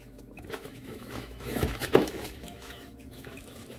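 A small cardboard box being opened by gloved hands: cardboard flaps and paper packing rubbing and rustling, with a couple of sharp clicks about halfway through.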